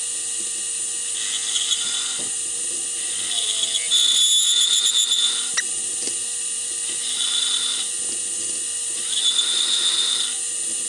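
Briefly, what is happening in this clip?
Mini-lathe running with a steady motor whine while the cutting tool turns an 11-degree taper point onto a steel rod.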